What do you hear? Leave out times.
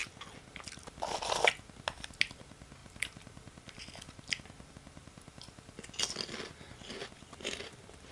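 Close-miked crunching and chewing of Oh!Gamja potato snack sticks, with sharp crisp bites scattered through.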